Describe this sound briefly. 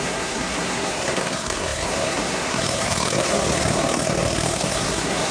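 Toro STX-38 stump grinder running hard, its toothed cutting wheel grinding into a tree stump and throwing wood chips: a steady engine drone under a continuous rasping grind. The engine pitch sags briefly a couple of times late on as the wheel bites in.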